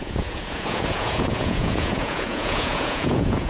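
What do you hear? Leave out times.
Wind buffeting the microphone while snowboarding downhill.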